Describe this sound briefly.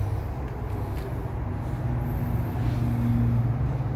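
Domestic cat purring steadily as it is stroked under the chin, a continuous low rumble.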